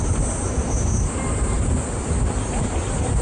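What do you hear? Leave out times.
Wind blowing across the microphone in uneven gusts, over a steady high-pitched chorus of insects.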